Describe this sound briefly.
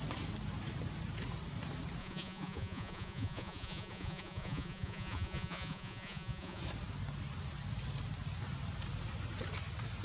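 Insects chirring in one steady, high-pitched drone, over a low rumble.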